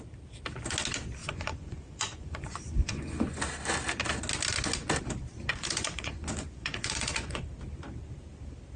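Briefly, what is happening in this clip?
A torque wrench's ratchet clicking in repeated short, rapid bursts, with quiet gaps between them, as the thermostat housing bolts are tightened to 96 inch-pounds one after another.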